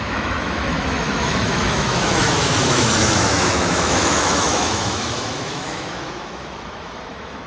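An airliner passing low overhead. Its engine noise rises to a peak about two and a half to three and a half seconds in, then fades away as it moves off.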